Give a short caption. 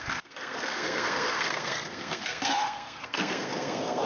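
Skateboard wheels rolling on concrete.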